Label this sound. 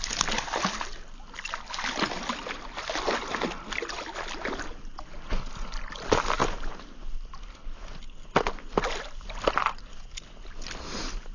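fish splashing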